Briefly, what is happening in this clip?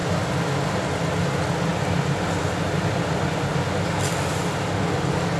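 Chopped onions and tomatoes sizzling in oil in a frying pan.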